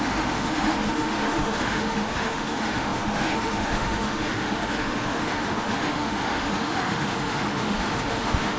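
Steady running noise of a continuous snack-frying production line, its motors and conveyors running with a constant hum and an even rushing noise over it.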